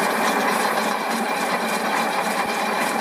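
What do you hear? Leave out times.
Centre lathe running at reduced spindle speed while cutting an external thread: a steady mechanical running noise with a thin high whine and a light, regular ticking.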